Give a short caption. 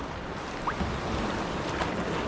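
Kayak paddle strokes splashing and water sloshing against the hull of a Stellar S18 G2 sea kayak under way, in irregular splashes, with some wind on the microphone.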